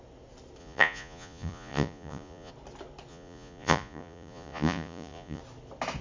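Hard plastic trading-card cases clicking and clacking as they are handled and set down on a stack: about seven sharp, irregular taps over several seconds.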